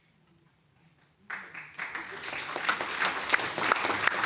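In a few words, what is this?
applause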